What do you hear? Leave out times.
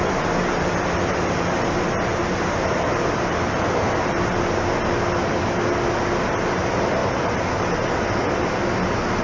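MTR M-train electric multiple unit heard from inside the car, running at speed through the tunnel: a steady rumble of wheels on track with a steady motor hum.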